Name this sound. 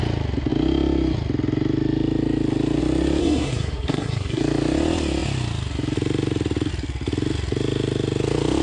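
motorcycle engine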